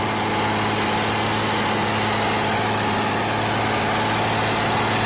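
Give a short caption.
Diesel engine of a heavy Kirovets articulated tractor running steadily at a constant pitch with no revving.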